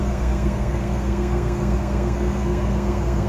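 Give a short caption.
Steady low hum with a few held tones and a faint hiss, unchanging throughout: background room tone.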